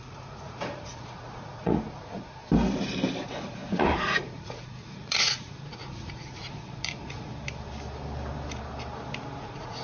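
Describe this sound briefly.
Hands handling small metal flat nuts and an MDF board: a scatter of light clicks, taps and knocks.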